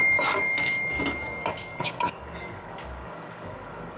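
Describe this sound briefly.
Kitchen utensils and cookware clinking.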